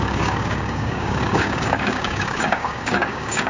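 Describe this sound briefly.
Tractor backhoe's engine running steadily while the boom and bucket work, with scattered clanks and crunches of sheet metal as a wrecked van is crushed.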